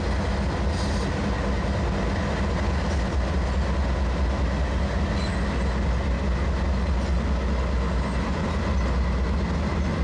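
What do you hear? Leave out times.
Several BNSF diesel-electric locomotives, GE C44-9W and EMD four-axle units, rolling past slowly at close range. Their engines give a heavy, steady low rumble, with scattered clicks of the wheels over the rail joints and switches.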